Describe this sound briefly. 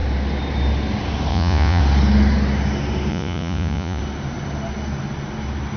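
City tram passing close on street rails.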